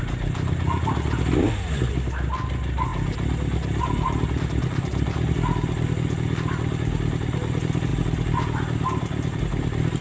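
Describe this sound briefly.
Suzuki Bandit 400's inline-four engine idling warm, with three quick throttle blips that fall back to idle.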